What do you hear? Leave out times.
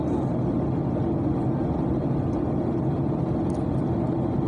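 Airliner cabin noise in flight: a steady, even low rumble of engines and airflow heard from inside the cabin.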